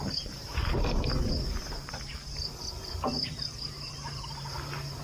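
Insects chirring in a steady high, evenly pulsing trill across a rice paddy. A brief low rumble comes about half a second in.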